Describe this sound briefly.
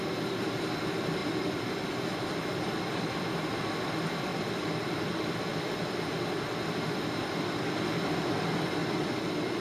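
Steady cabin roar of a Boeing 777-300ER climbing, its GE90 jet engines and the rushing air heard from a seat over the wing.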